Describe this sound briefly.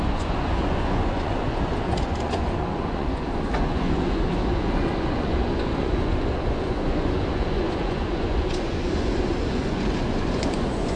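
Steady low wind rumble on the microphone and road noise from a bicycle riding through city traffic.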